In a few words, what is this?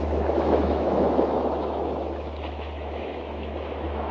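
stream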